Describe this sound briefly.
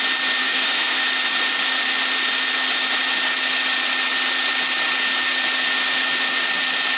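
Electric drill running steadily with a 1/16-inch bit, drilling a hole through a carburetor throttle butterfly to improve idle with a radical cam.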